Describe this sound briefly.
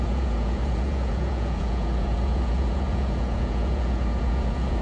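Bucket truck's engine running steadily, powering the hydraulics as the aerial boom is raised: an even, low rumble.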